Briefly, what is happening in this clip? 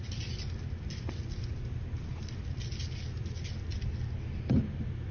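A seasoning shaker is shaken over raw poultry in repeated short bursts, giving a faint rattling hiss over a low steady hum.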